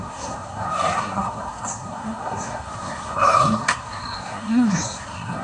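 Chickens clucking in short repeated calls, with higher bird chirps and one sharp click about four seconds in.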